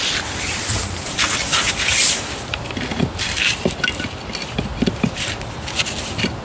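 Flat stone slabs scraping and knocking as a top slab is shifted into place on a dry-laid stone box, with a few sharp knocks about three and a half seconds in and a quick pair just after five, over light rustling.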